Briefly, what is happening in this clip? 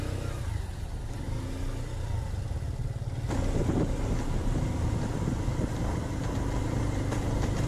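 Motorcycle engine running steadily on the move, heard from a camera on the bike, with road noise.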